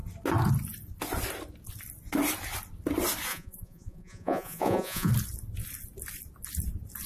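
Raw buffalo meat being dropped and pressed by hand into a nonstick pan: irregular wet squelches and slaps, a few of them louder.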